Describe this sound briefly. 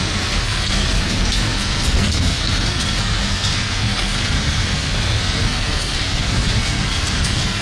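Thunderstorm.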